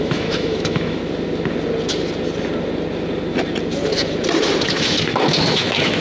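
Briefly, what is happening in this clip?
Tennis ball bounced on an indoor hard court between points.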